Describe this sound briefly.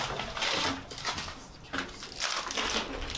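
Footsteps crunching over a debris-strewn floor, with an irregular run of crackles and scrapes as people walk.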